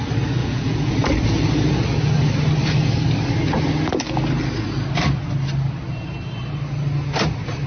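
Several sharp knocks and clicks as a Suzuki Wagon R's door, trim and interior are handled, over a steady low hum.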